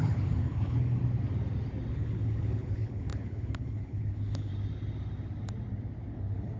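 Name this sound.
engine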